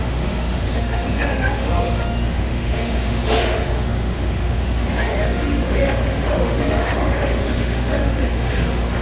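Electric 1/10-scale RC racing cars whining around the track, many high-pitched motor whines rising and falling in pitch as they accelerate and brake, over a steady low hum and background chatter. One sharp knock about three and a half seconds in.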